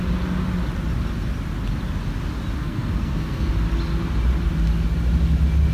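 Low, steady engine hum of a vehicle, growing louder near the end.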